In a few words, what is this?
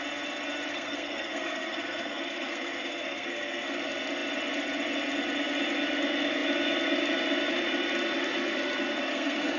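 model train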